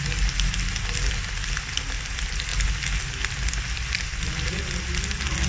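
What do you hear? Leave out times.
Breaded kebabs shallow-frying in hot oil in a pan.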